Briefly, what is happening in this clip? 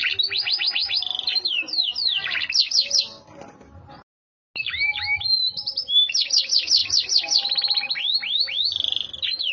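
Yorkshire canary singing.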